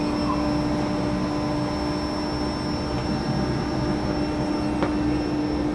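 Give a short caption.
A steady electrical hum, one even tone held throughout, with a few faint sharp ticks.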